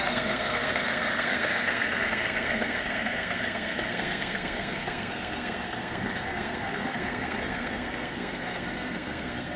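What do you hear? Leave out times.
HO scale model diesel switchers hauling a train of loaded log cars: a steady low running sound.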